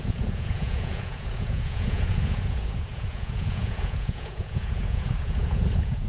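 Strong gusty wind buffeting the microphone, a continuous rumbling noise, over the hiss of choppy, wind-driven lake water.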